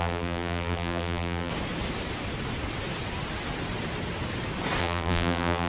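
Steady rushing noise with no clear pitch, swelling at the start and again near the end.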